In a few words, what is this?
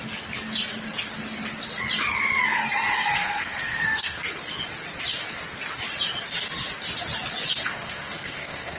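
rooster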